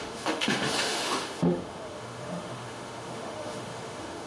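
Handling a metal straight edge on a sheet of plywood: a few clicks and a scrape lasting about a second, ending in one sharp knock, then quiet room sound.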